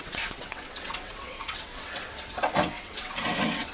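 Howard Miller 341-020 mechanical pendulum clock movement ticking softly. Near the end there is a louder click and some handling as the clock's glass front door is opened.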